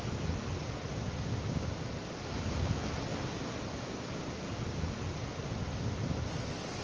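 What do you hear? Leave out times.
Swollen river rushing through white-water rapids over rocks.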